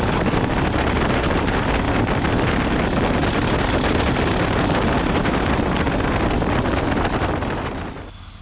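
Loud, steady rush of wind and road noise from a moving vehicle, buffeting the microphone. It drops away sharply about seven and a half seconds in, leaving a low engine hum.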